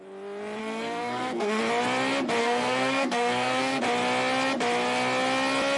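Engine accelerating hard through about six quick upshifts. The pitch climbs in each gear and drops at each shift, then holds and eases off near the end.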